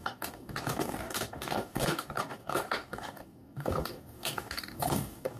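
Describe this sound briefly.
Plastic toy pieces and packaging being handled.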